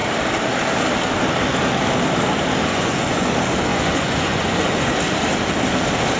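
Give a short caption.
Rice combine harvester engine and threshing machinery running steadily while cutting.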